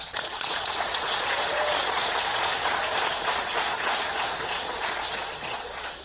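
Audience applauding, starting suddenly and dying down near the end.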